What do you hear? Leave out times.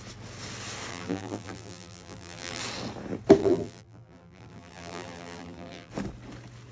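Foamy sponge squeezed and wrung by gloved hands in a basin of soapy water.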